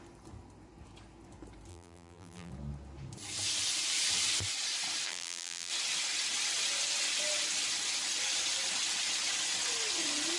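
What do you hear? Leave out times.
Drumstick leaves frying in hot oil in a pan.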